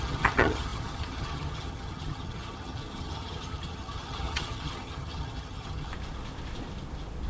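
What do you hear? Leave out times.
Rain falling steadily with water dripping and splashing off a roof edge: a constant hiss with scattered sharp drop hits.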